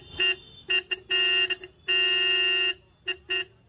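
Motorcycle pressure horn sounded in a string of blasts at one steady pitch: several short toots and two longer blasts, about half a second and nearly a second long.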